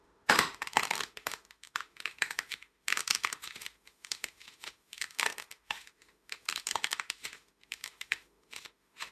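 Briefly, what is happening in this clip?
Soft modelling clay pulled and broken apart by hand, giving scattered small crisp cracks and snaps.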